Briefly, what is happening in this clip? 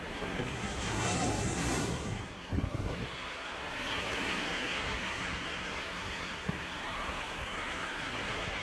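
Small Lake Superior waves breaking and washing up a sandy beach.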